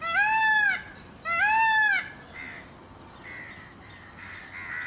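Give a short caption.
Indian peafowl (peacock) calling.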